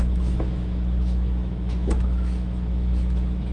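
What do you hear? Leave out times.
A steady low hum of room machinery.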